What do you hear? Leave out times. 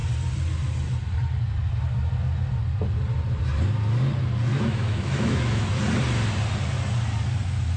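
1964 Chevrolet Chevelle's 350 small-block V8 idling steadily, a low even rumble through its headers and new dual exhaust with Flowmaster-style mufflers.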